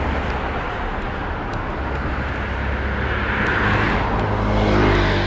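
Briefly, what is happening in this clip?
Wind rushing over the microphone of a moving bicycle, with motor vehicles passing on the roadway beside it.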